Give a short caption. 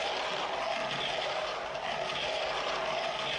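Planchette sliding across a ouija board under several people's fingertips: a steady scraping hiss.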